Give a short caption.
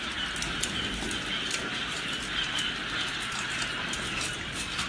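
A flock of young quail chicks chirping continuously: a dense, steady chatter of many overlapping high peeps.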